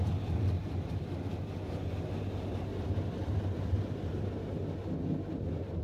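Automatic car wash working over the car, heard from inside the cabin: water spraying against the windows over the wash machinery's steady low rumble.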